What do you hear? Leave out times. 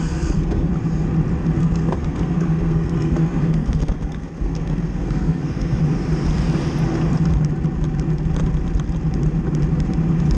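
Wind rushing over a bicycle-mounted action camera's microphone while riding at race speed.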